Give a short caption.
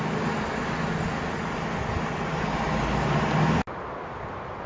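A CrossCountry Class 220 Voyager's diesel engines run with a steady low drone that slowly fades. After an abrupt cut, a GWR Class 165 Turbo diesel unit approaches and runs close past, its engine note building with a higher steady whine over a low drone.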